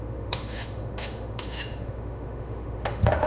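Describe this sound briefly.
A metal utensil scraping and clinking against metal bowls as food is stirred and scooped from one bowl into another. Light taps come first.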